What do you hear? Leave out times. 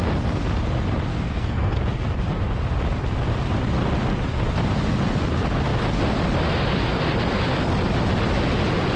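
Steady, loud rumble of wind buffeting the microphone, with no clear engine note or other sound standing out.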